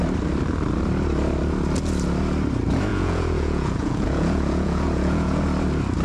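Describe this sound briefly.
Honda CRF450L's single-cylinder four-stroke engine running along a rocky trail, its pitch rising and falling as the throttle is opened and closed. Occasional knocks and clatter come from the bike going over rocks and roots.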